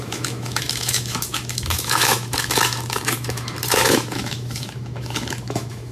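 Foil wrapper of a Topps Chrome trading-card pack crinkling and tearing as it is handled and pulled open by hand, in a run of irregular crackles that are loudest midway.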